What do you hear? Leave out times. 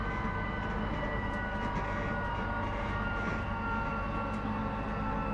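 Class 458/5 electric multiple unit heard from inside a motor carriage. The whine of its traction motors falls steadily in pitch over the running rumble as the train slows, with a few sharp knocks from the wheels over the track.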